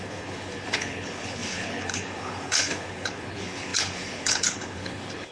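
Scattered light clicks and taps from hands handling the engine's wiring harness and plastic sensor connectors, over a faint low hum. The loudest click comes near the three-second mark, and there is a quick cluster of clicks after the fourth second.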